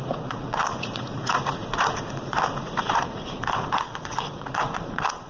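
Stickerless plastic 3x3 Rubik's cube being turned by hand: its layers click and scrape in an uneven string of short snaps, a few a second, as a last-layer algorithm is run to orient the yellow face.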